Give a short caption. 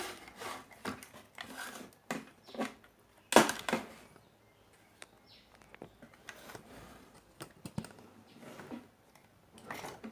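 Hands and a soldering iron knocking, clicking and scraping against a CRT TV's circuit board as it is worked on and shifted about. Irregular sharp knocks.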